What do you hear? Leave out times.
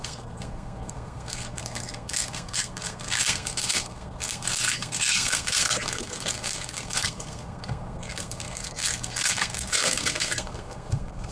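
Trading card pack wrappers being torn open and crinkled by hand, with irregular sharp crackles and snaps of cards and wrapper.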